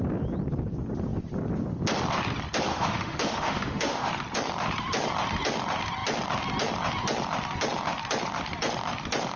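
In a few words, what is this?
rifle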